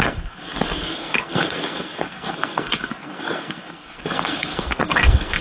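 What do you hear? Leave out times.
Footsteps crunching on loose rock and gravel, with the metal tips of trekking poles clicking and scraping on stone in an irregular walking rhythm, and the hiker's breathing.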